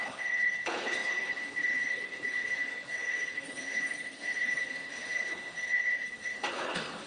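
Warning beeper on a 1996 Still electric counterbalance forklift sounding a high beep about twice a second while the truck is driven and manoeuvred. The beeping stops near the end, with a short rush of noise.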